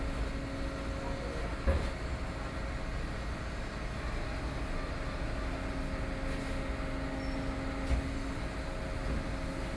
Changhua Station - The square next to the station
The square next to the station, Taxi driver rest area, Garbage truck arrived, Zoom H4n+ Soundman OKM II